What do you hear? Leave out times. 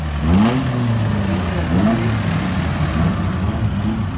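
A modified car's engine revving hard several times in quick succession, the pitch swinging up and down.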